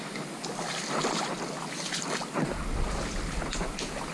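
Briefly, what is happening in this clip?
Irregular sloshing and splashing of shallow water, with scattered light knocks and rustles, as an angler moves through the flats.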